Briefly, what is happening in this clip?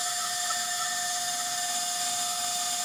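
High-speed CNC engraving spindle, at around 40,000 RPM, whining steadily as its freshly reground sharp cutter engraves the glass of a beer bottle.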